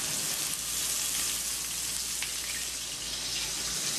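Whole lane snappers frying in hot oil: a steady sizzle.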